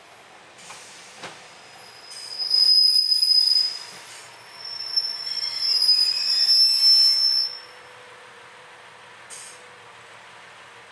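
Pacer diesel railbus running into a station platform, its wheels squealing loudly twice in a high pitch as it slows and stops. After that its engine idles with a steady low hum.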